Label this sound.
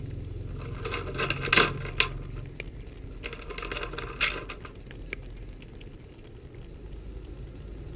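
cat eating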